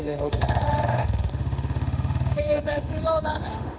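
Royal Enfield Bullet's single-cylinder engine running with a steady low pulsing beat, with men's voices over it.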